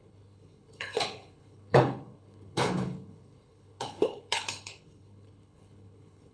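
Glass jars with plastic lids being handled and set down on a countertop: several short, sharp knocks and clatters, the loudest about two seconds in.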